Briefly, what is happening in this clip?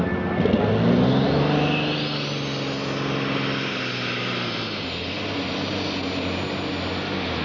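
Modified pulling tractor's DAF diesel engine revving up as it launches and runs under full load pulling the sled.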